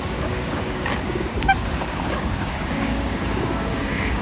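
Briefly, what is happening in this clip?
Mallards and other waterbirds on open water: a few faint, scattered duck calls over a steady low rumble.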